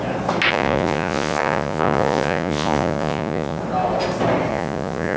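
Pool-hall chatter with three sharp clacks of pool balls striking, about half a second in and twice more around one and a half seconds in.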